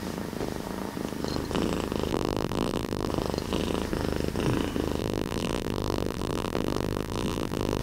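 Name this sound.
cat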